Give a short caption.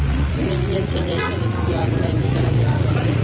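Motorcycle engines running as they pass close by, with voices of people around mixed in.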